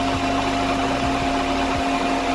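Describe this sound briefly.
Hanabishi stand mixer running at high speed, its whisk beating egg whites with cream of tartar in a stainless steel bowl.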